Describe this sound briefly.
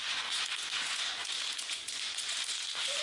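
A protective wrap being peeled and pulled off a laptop, crackling and rustling with many small sharp clicks.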